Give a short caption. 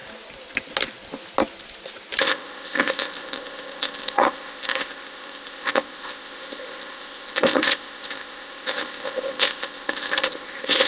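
Masking tape being pulled from the roll, pressed and crinkled onto a metal hole punch and snipped with scissors: irregular small crackles and clicks.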